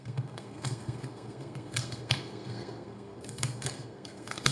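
Metal foil tape being peeled off the casing of a 3.5-inch Seagate desktop hard drive, crinkling in a faint, irregular run of small crackles and clicks.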